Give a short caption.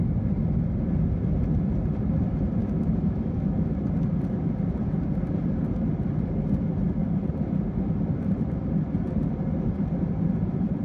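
Airbus A321 airliner's jet engines and airflow heard from inside the cabin over the wing, a steady low rumble as the jet taxis onto the runway for takeoff.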